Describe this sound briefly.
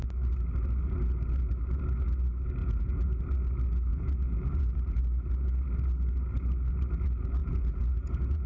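Steady low rumble of wind and trail vibration picked up by a GoPro Hero3 action camera on a mountain bike riding dirt paths.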